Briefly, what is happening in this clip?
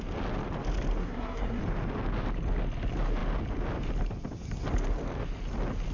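Wind buffeting an action camera's microphone as a mountain bike runs fast downhill, with the constant rumble and rattle of tyres and frame over loose gravel.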